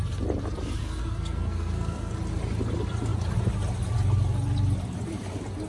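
Outboard motor of a small aluminium boat running steadily as the boat moves along, a low hum that gets a little louder about four seconds in.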